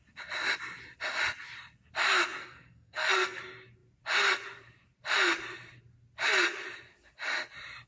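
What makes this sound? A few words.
breathing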